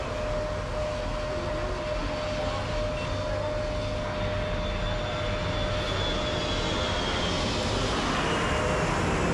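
Aircraft engines running: a steady loud roar with a constant mid-pitched hum and a high whine that dips slightly in pitch, growing a little louder near the end.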